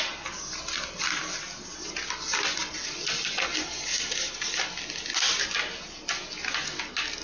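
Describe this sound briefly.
Irregular light key clicks of typing on a computer keyboard, scattered clicks with short pauses between them.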